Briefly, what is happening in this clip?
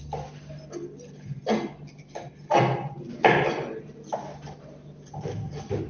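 Kitchen knife chopping green bell pepper on a wooden chopping board: repeated irregular knocks of the blade on the board. A low steady hum runs underneath.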